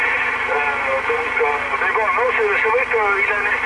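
A man talking in French over a CB radio on single sideband. It comes through the set's speaker thin and narrow, with a steady low hum underneath.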